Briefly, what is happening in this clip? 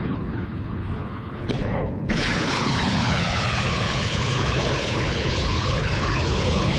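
Loud, continuous engine roar of something flying in the sky, with a slow sweeping, phasing quality.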